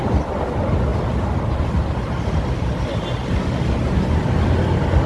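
Steady road traffic noise from cars and pickup trucks driving along a multi-lane city road, with a constant low rumble.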